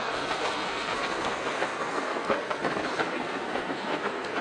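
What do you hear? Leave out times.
Model railway goods wagons rolling past close by, a steady rattling run of small metal wheels on the track with light clicks over the rail joints.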